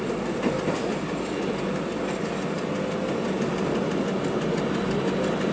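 Bluebird diesel railcar running along the track: a steady engine and running hum, with a couple of short clicks from the wheels near the start.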